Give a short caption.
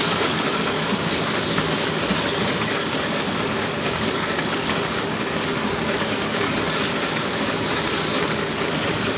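Paper straw packing machine running: a steady mechanical clatter of rapid fine clicking.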